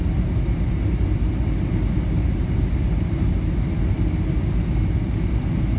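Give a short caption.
Steady low roar of a Boeing 767-300's jet engines and rushing air, heard from inside the passenger cabin during the climb after takeoff.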